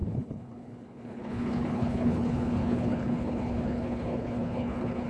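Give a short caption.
Rheem 3-ton central air conditioner's outdoor condenser unit running.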